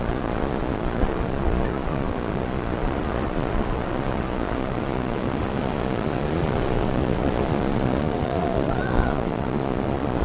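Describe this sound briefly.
Ocean surf breaking and washing up the sand among pier pilings, a steady rush of waves.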